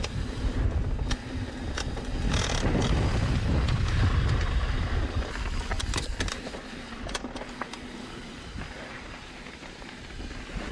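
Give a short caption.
Trek Session downhill mountain bike ridden fast down a dirt trail: wind rushing over the microphone and knobby tyres rolling and scrubbing on packed dirt, with frequent knocks and rattles from the bike over bumps.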